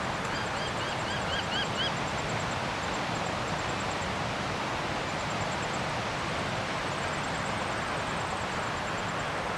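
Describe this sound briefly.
Steady rushing outdoor noise with wild birds calling over it.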